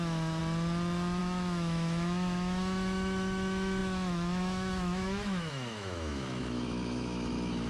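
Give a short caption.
Two-stroke Stihl chainsaw in a Granberg Alaskan chainsaw mill running at full throttle as its chain rips lengthwise through a log.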